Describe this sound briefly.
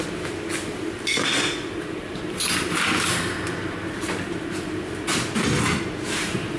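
Stick (shielded metal arc) welder tack-welding steel hinges.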